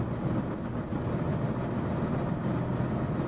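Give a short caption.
MAN 16.370 HOCL coach running on the road, heard inside the passenger cabin: a steady low engine hum over road and body noise.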